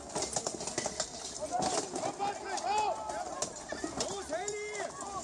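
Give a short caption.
Spectators shouting and cheering over a full-contact armoured fight, with repeated sharp clanks and knocks of steel weapons striking plate armour and shields.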